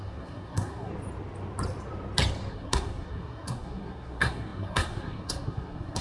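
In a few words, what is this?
basketball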